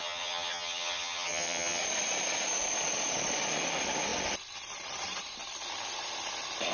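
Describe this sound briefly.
Kebtek battery-powered handheld mini chainsaw running as it cuts through thin firewood branches: a steady high-pitched electric motor whine whose level steps abruptly up and down several times.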